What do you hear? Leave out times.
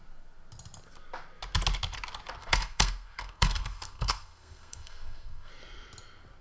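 Typing on a computer keyboard.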